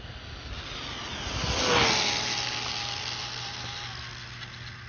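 Traxxas Bandit VXL RC car's brushless motor whining as it speeds past at over 80 mph, swelling to its loudest about two seconds in, its pitch dropping as it goes by, then fading away.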